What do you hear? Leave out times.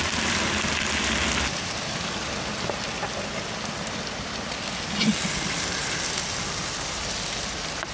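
Food sizzling and frying in oil in a large pan over a wood fire.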